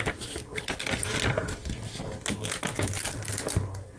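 Protective release paper being laid back over an adhesive diamond painting canvas and smoothed down by hand, crinkling and rustling in short, uneven bursts.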